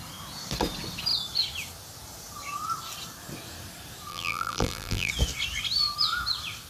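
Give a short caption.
Birds calling.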